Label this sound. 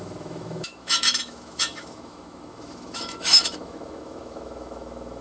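cleaver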